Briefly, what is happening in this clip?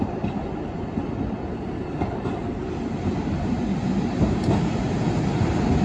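Kumamoto City Tram 8500-series streetcar, an older-style car with nose-suspended traction motors, running in on street track.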